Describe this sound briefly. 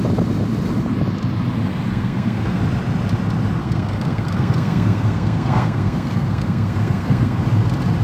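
Steady engine and tyre noise heard inside the cabin of a car driving along a road at an even speed.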